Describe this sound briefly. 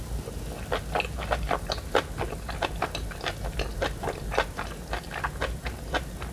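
Close-miked chewing of a mouthful of sushi.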